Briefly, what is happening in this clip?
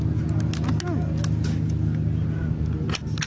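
Scattered sharp clicks and snaps of rifles being handled during dry-fire practice, over a steady low hum.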